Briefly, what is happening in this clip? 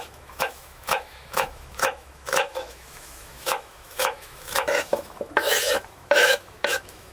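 Knife strokes on a wooden cutting board.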